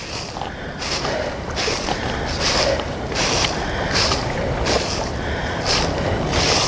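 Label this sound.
footsteps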